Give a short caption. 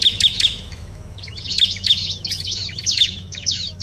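Ciblek (bar-winged prinia) singing hard.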